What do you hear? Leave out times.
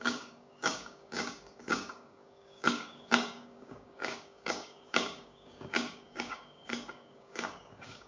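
Kitchen knife chopping spring onions on a wooden chopping board.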